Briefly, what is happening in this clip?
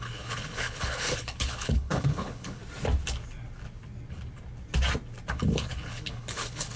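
Hands handling a cardboard card box and foil-wrapped trading card packs: scattered light taps, knocks and rustles.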